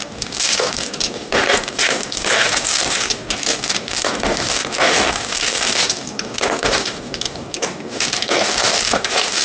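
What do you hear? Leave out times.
Aluminium foil crinkling and rustling in an irregular run of crackles and clicks, as metal tongs scrape and tap against the foil-lined sheet pan while lifting roasted pepper pieces.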